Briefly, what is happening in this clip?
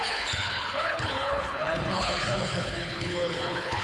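Volleyball bouncing and being hit on a hardwood gym floor, with players' and spectators' voices echoing steadily around the gym.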